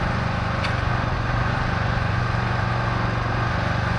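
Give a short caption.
Pressure washer running steadily while its wand sprays water onto the concrete driveway: a constant motor hum with a hiss of spray.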